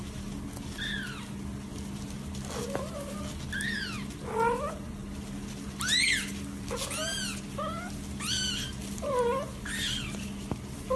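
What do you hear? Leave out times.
Young kitten mewing repeatedly.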